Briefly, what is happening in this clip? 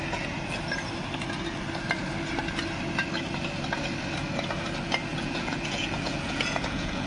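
A backhoe loader's diesel engine running steadily, with scattered light clicks and scrapes over it.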